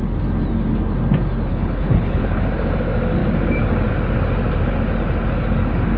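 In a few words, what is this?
rail vehicle engine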